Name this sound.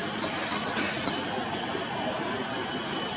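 animal call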